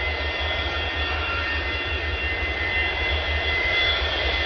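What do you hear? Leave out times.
Boeing 727's three Pratt & Whitney JT8D jet engines whining steadily over a low rumble as the tri-jet moves along the runway.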